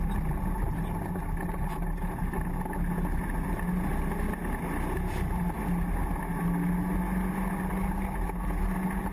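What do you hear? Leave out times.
Land Rover V8 engine running hard under load off-road, its revs rising and falling with the throttle.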